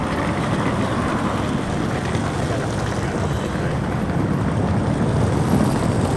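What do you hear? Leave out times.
Steady motor-vehicle noise, cars and road traffic, as a constant low hum with no distinct revs or passes.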